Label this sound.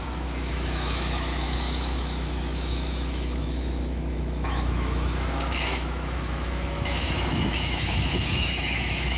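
welding arc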